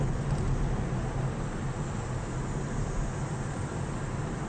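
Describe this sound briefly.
Car driving on a gravel road, heard from inside the cabin: a steady low rumble of engine and tyres on the loose surface.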